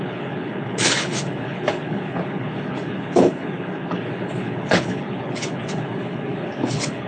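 Kitchen handling noises over steady background hiss: a short rustle about a second in, one sharp knock about three seconds in, the loudest, then lighter clicks and another rustle near the end.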